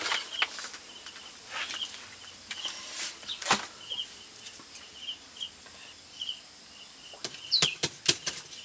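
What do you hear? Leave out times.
Birds chirping, with short falling whistle notes and a steady pulsing chirp behind them, over scattered sharp knocks and clicks of kitchen work.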